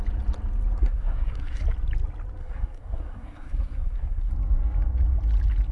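A kayak paddle dipping and stroking through the water, under a loud, steady low rumble.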